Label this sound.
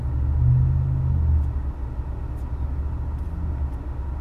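rumble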